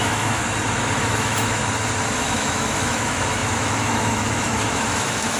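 Steady low hum with an even hiss: the background room tone of a shop, with no sudden sounds.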